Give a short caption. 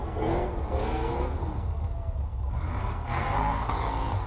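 Vehicle engines revving hard on snow, their pitch climbing and dropping again and again over a steady low rumble.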